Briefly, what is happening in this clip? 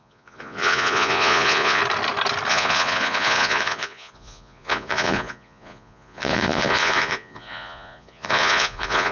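A floor jack and steel jack stands being set under a car.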